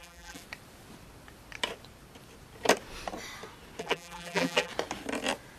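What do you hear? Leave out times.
Hard plastic shape block tapping and knocking against the plastic lid of a toddler's shape-sorter bucket as it is pushed at the holes: a handful of short, sharp clicks.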